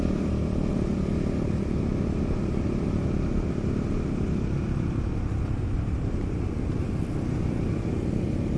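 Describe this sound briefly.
Supermoto motorcycle engine running steadily while being ridden along the road.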